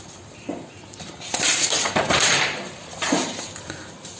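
A handful of sharp knocks and clicks, with a loud cluster of them about one and a half to two and a half seconds in.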